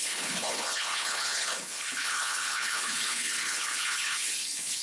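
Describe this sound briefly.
A Hypertherm Powermax65 plasma torch on a CNC table cuts a series of straight lines in 3/16-inch mild steel with a loud, steady hiss.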